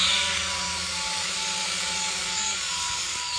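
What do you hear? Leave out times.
SJRC Z5 quadcopter's brushed motors and propellers buzzing in flight, with a steady whine that shifts slightly in pitch.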